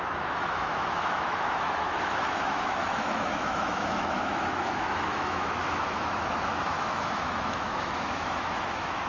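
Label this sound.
traffic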